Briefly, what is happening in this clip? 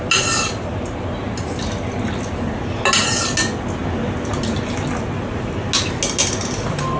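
A steel ladle clinking against a steel pot and a plastic measuring cup while hot water is ladled into the cup.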